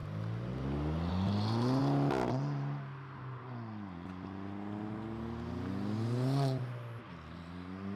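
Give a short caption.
Cars accelerating hard, their engines revving up through the gears. The pitch climbs and drops back at each gear change, over several separate pull-aways.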